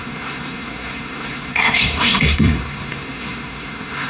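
A woman's short, soft, whisper-like vocal sound about two seconds in, lasting about a second, after a quiet start.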